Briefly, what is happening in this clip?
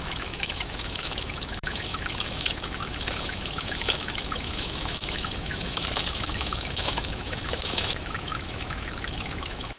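Water trickling, with irregular rustling and crackling of sticks and mud as a beaver works on its dam.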